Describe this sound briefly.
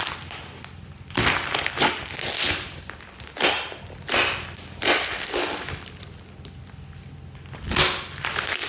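Hands squishing, stretching and pressing a large mass of glossy slime, making sticky crackling and popping sounds. The sounds come in short bursts with brief pauses between them.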